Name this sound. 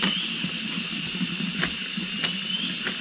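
chopping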